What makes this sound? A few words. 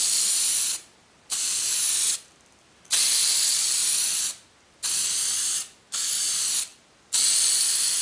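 spray can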